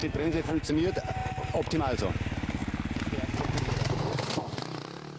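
Single-cylinder engine of a Husqvarna TE449 enduro motorcycle running under way on a dirt descent, a fast even rattle of firing pulses with a brief rise in revs about one and a half seconds in. It fades out about four and a half seconds in.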